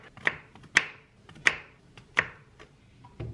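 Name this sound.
frying pan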